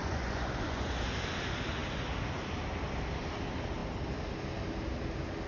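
Wind buffeting the microphone, a low rumble over a steady outdoor hiss, with a faint steady hum coming in during the second half.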